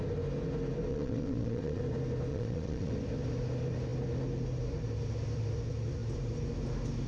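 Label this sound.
race car engine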